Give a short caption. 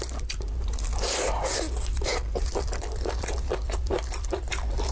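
Close-miked chewing of blood sausage and kimchi: a dense run of small wet mouth clicks with several louder crunchy bites, over a steady low hum.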